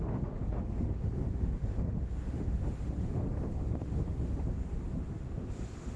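A DB class 643 Talent diesel multiple unit moving past at close range: a steady rumble of engine and wheels on rail, with wind buffeting the microphone. A thin, high, slightly falling squeal starts near the end.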